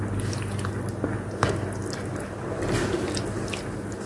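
Metal spoon stirring raw chicken pieces through a thick wet marinade, with faint squishing and a few light clicks of the spoon against the container. A steady low hum sits under it.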